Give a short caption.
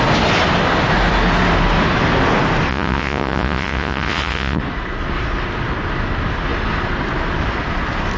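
Road traffic on a busy city street, cars and buses passing with a steady rumble.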